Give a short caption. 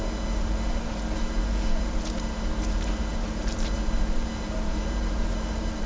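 Steady low electrical mains hum with a faint buzz of higher steady tones. Now and then a faint, brief scratch comes through: a watercolour brush stroking the paper.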